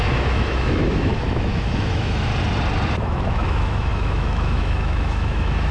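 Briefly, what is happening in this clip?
Yamaha Grand Filano scooter being ridden on the road: engine and road noise under heavy wind rumble on the microphone. The rumble jumps abruptly several times.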